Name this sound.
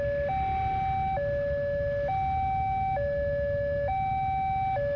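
level crossing alarm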